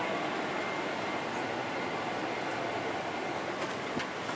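Steady cabin noise inside a Boeing 777-300ER airliner: an even rush of air and engine noise, with a faint steady whine and a few faint clicks near the end.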